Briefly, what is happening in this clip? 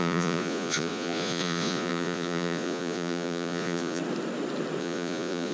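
Steady rush of a flowing river current.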